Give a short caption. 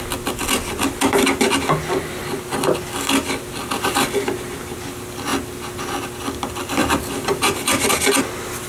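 Mallet tapping a bench chisel to trim the walnut edge of a clamped box.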